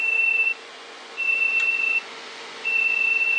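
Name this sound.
flow alarm buzzer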